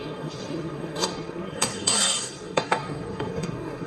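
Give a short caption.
A coffee tin knocking and clinking against a glass French press.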